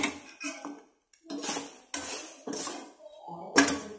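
Metal spatula scraping and clanking against a steel pan as grated coconut is stirred into fried pork blood, in a string of separate strokes, the loudest at the start and near the end.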